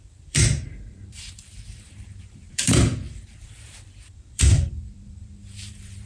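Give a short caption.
Modular power contactors clacking in and out as a rotary source selector switch is turned from position to position.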